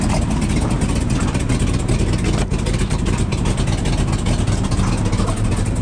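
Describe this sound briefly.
1992 GMC Top Kick box truck's engine idling steadily.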